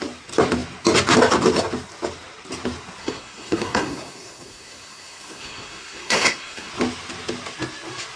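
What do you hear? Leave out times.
A metal spoon stirring fenugreek leaves and potatoes in a metal cooking pot. It scrapes and clicks against the pot's sides and bottom in uneven spells, with short quieter pauses between.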